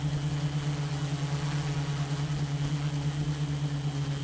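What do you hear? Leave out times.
Tarot 680 Pro hexacopter's motors and propellers humming steadily in flight.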